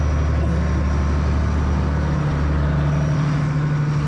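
Massey Ferguson 8470 tractor's six-cylinder diesel engine running steadily under load while driving a silage bagger, heard close up. Its low drone wavers for a moment a little past halfway.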